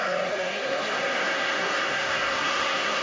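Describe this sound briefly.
Onboard sound of a Spec Racer Ford's four-cylinder race engine under hard acceleration. Its pitch climbs through each gear and drops suddenly at each upshift.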